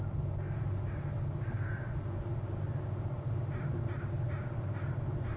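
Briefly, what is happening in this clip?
Bird calls.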